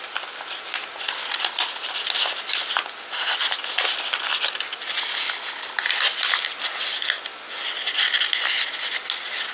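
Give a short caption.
A 15 cm sheet of origami paper rustling and crinkling as it is folded and creased by hand, in a run of small crackles and ticks.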